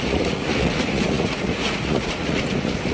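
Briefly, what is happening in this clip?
Sea surf breaking and washing up the sand, with wind buffeting the microphone in a steady, loud rumble.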